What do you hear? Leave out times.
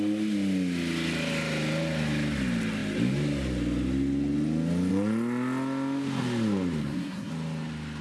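Off-road 4x4 truck's engine at low revs.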